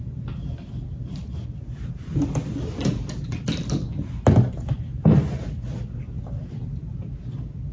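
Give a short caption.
Small salon supplies being handled and set down on a table: light taps and brief rustles.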